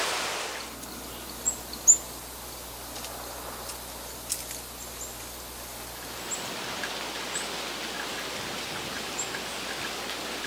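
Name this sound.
songbird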